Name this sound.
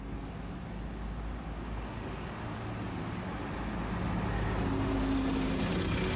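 bus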